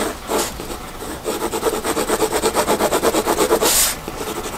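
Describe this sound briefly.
Graphite pencil shading on sketchbook paper: faint scratching, with a few separate strokes.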